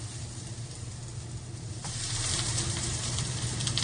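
Blackening-seasoned black drum fillets sizzling as they are laid into a hot nonstick frying pan. The sizzle grows louder about halfway through as another fillet goes in.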